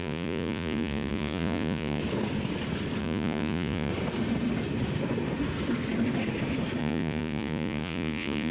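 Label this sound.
train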